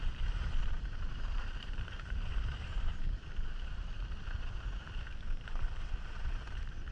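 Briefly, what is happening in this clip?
Skis running downhill on hard-packed snow, the edges hissing and scraping as they turn. Heavy wind buffets the action camera's microphone, and the noise swells and fades with the turns.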